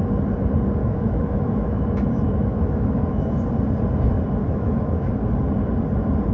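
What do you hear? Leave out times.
Steady interior noise of a Joetsu Shinkansen passenger car: a constant low rumble with a faint even hum through it.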